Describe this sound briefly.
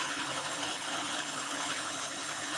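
Band sawmill running and sawing through a hardwood acacia log: a steady saw noise.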